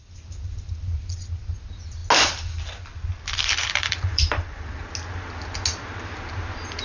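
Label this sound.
pistol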